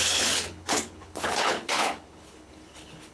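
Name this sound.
cordless drill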